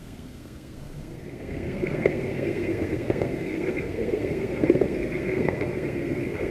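H0 model locomotive running along the track, heard from a camera riding on it: a steady rumble with a higher whine, broken by a few sharp clicks. The sound is low and quiet at first and grows louder about a second in, once the train is moving.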